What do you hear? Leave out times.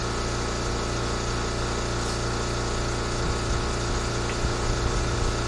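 Air compressor running steadily without a break, with a few light clicks on top.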